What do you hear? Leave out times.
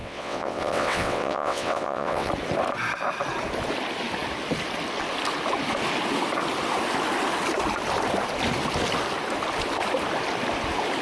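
Creek water rushing and splashing around a paddled kayak, with irregular knocks and splashes from the paddle and hull.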